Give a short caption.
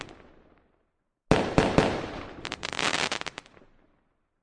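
Fireworks display: a rapid, overlapping run of bangs and crackling from shells and comets bursting. The sound breaks off abruptly into silence a few times before picking up again.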